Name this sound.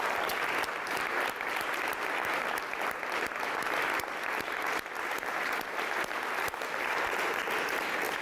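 applause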